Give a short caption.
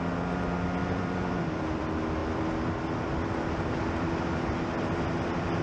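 Onboard sound of a single-cylinder FR450GP race motorcycle engine at racing speed.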